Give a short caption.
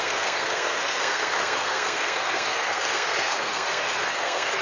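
Shallow river running over its stony bed, a steady rush of water.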